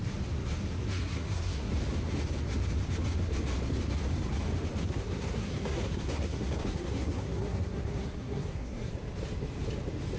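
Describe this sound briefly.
Freight train cars rolling past close by.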